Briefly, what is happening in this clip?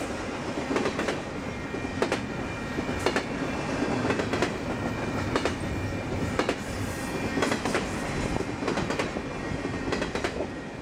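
Double-stack intermodal train's well cars rolling past: a steady rumble of steel wheels on rail, broken by frequent sharp clicks and knocks from the wheels and cars.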